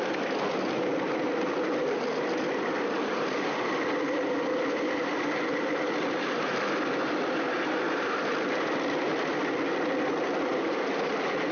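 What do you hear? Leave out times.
Ride-on miniature park railway train running steadily along its track: continuous running noise of the locomotive and wheels on the rails, with a higher whine that comes and goes.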